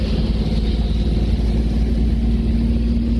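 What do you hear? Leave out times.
Subaru Justy's three-cylinder engine heard from inside the cabin, pulling steadily with its note rising slowly, over a steady hiss of tyres on the wet road and rain.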